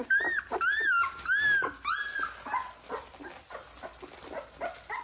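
Newborn golden retriever puppies whimpering: a quick run of high, thin squeaks, each rising then falling in pitch, about two a second, then fainter, shorter squeaks in the second half.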